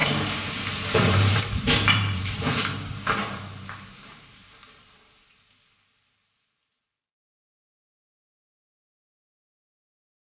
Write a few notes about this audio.
Stasi, bunker, abandoned, DDR, orchard, ruin, Background Listening Post